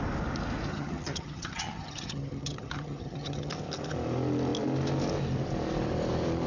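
Coins clicking as they are pried one by one off a fishing magnet, then from about four seconds in a motor vehicle engine running steadily, louder than the clicks.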